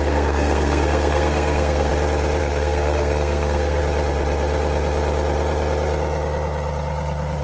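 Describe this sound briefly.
A 2016 Camaro SS's 6.2-litre LT1 V8 idling steadily after a cold start, heard through the NPP dual-mode exhaust in Tour mode, with two of its valves closed.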